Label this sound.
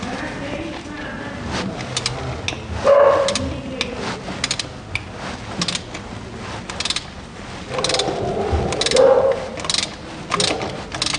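ratchet wrench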